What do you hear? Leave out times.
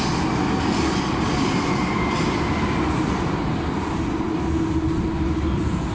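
MTR M-Train electric multiple unit heard from inside the car, running through a tunnel: a steady rumble of wheels on rail with a faint motor whine that shifts in pitch.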